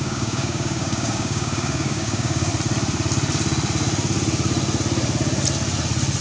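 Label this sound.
engine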